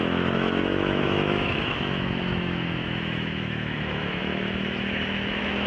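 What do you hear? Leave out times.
A Yamaha NMAX scooter's single-cylinder engine running while riding in traffic, over a steady rush of wind and road noise.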